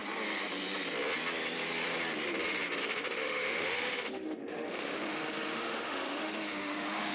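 Motocross dirt bike engines revving hard, the pitch rising and falling over and over as the riders work the throttle and shift gears.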